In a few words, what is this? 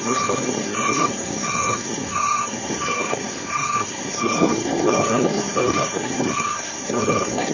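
backup alarm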